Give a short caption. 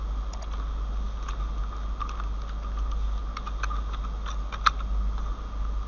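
Irregular, scattered clicks of a computer keyboard and mouse.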